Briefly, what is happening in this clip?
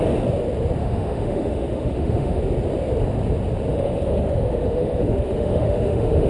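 Wind rushing over the camera microphone in paraglider flight: a steady low rumble that swells now and then.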